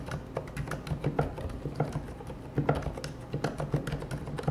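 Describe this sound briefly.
Varmilo VA87M tenkeyless mechanical keyboard with silent red linear switches being typed on steadily: a continuous run of quick, overlapping keystrokes.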